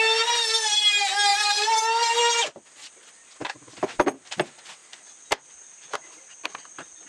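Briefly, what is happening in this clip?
Cordless trim router running at high speed, a steady whine whose pitch dips as the bit cuts along the wood edge, in three passes with pauses between.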